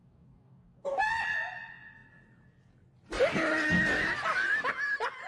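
A man's high-pitched shrieking laughter: a short squeal about half a second in, then a long loud screaming laugh from about two and a half seconds in that breaks into short yelps near the end.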